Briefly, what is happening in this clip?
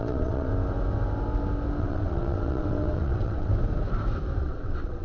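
Porsche Boxster's flat-six engine, heard from inside the cabin at racing speed.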